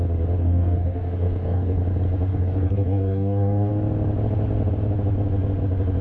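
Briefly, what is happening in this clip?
Sport motorcycle engine running under way at low road speed, heard from on the bike, its pitch rising and falling gently with the throttle.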